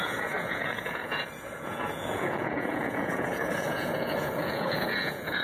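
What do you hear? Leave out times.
Empty iron-ore hopper wagons rolling past, their wheels clattering and knocking over the rail joints, with some wheel squeal.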